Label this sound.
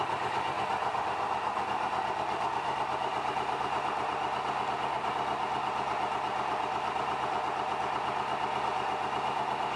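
motorcycle engine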